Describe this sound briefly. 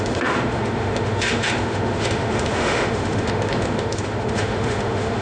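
Metal spoon spreading minced-meat topping over thin raw dough on a parchment-lined baking tray.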